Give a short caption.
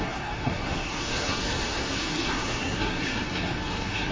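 Durango & Silverton narrow-gauge steam locomotive's chime whistle, several tones sounding together.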